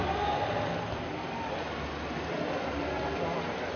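Outdoor ambience: indistinct voices over a steady low rumble of vehicle engines.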